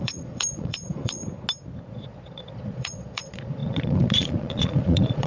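A pointed metal digging tool striking stony, gravelly ground. Seven sharp metallic strikes come about three a second, each with a short high ring. After a pause there are two more, then lighter clinks and scrapes of loose stones.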